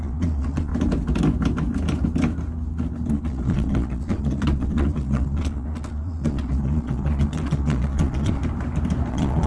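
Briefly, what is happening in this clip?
Irregular small clicks and taps of hands and a tool working plastic and metal fittings on a diesel heater's hose line, over a steady low hum.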